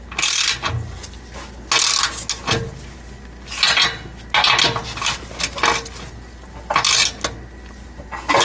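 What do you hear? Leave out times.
Wrench and nuts clicking and clinking on the oxygen-sensor flange studs of an exhaust pipe as the nuts are snugged down alternately, side to side, to seat the new gasket evenly.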